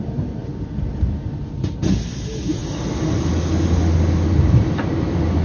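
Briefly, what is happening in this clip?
Commuter electric train at the platform beside the bus stop.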